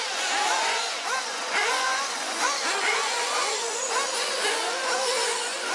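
Several 1/8-scale nitro RC buggy engines revving, their high-pitched whines rising and falling over and over as the cars race, several sweeps a second overlapping.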